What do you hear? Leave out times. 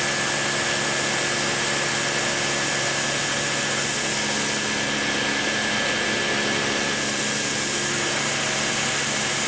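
Dremel rotary tool spinning at high speed with a steady high-pitched whine as its small bit cuts a profile in MDF, over a constant hiss.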